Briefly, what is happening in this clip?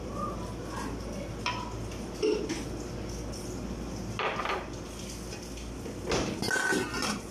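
Scattered light clinks of a small glass cup and a stainless steel cooking pot as liquid is poured over rice.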